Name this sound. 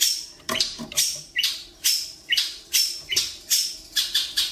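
shrike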